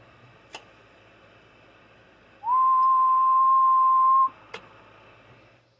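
A person whistles one steady note into the transmitter's microphone for about two seconds, sliding up into it at the start. It modulates the transmitter and amplifier on AM. Under it is a low hiss and hum, with a click before the note and another just after it.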